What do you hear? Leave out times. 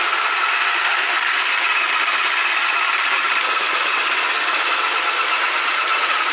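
Yeedi Vac 2 Pro robot vacuum running steadily in vacuum-and-mop mode on a hard floor: a constant motor whir.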